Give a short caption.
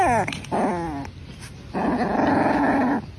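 Young puppy growling and yelping, its yelps sliding down in pitch.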